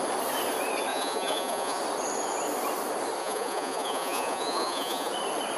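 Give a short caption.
Morning bird chorus: many small birds giving short chirps and calls over a steady high insect drone and a background hum.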